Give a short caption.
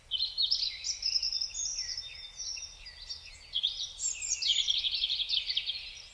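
Small songbirds singing and twittering, with many quick high chirps and trills overlapping almost without a break.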